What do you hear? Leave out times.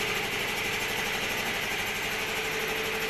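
Two-cylinder piston air compressor and its electric motor running steadily with a constant hum.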